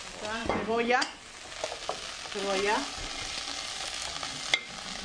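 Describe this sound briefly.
Beef for lomo saltado stir-frying in a hot pan: steady loud sizzling, with the clatter and scrape of a utensil tossing the meat against the pan.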